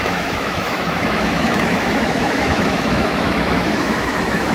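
Steady background noise, an even low rumble and hiss with no distinct events and no cat sounds.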